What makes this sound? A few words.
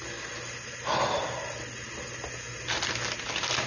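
plastic packet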